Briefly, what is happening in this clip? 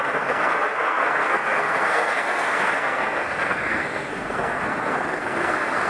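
Steady rushing noise of skis running downhill over firm groomed corduroy snow, mixed with wind on a helmet-mounted camera's microphone.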